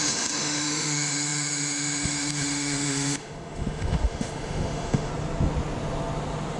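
MIG welding on steel tubing: the arc gives a steady buzz, and about three seconds in it changes to a crackling, spattering sizzle.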